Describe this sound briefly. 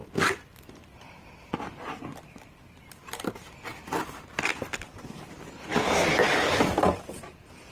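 Cardboard graphics card packaging being handled.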